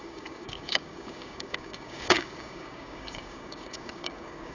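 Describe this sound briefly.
Scattered clicks and knocks as an antique Singer Model 12K hand-crank sewing machine is handled. Its cast-iron head is set back down on its wooden base and a thread spool is fitted on the spool pin.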